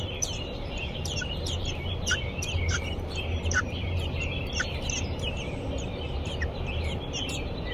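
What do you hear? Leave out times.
American robin nestlings begging at the nest: a dense, continuous run of short, high chirps.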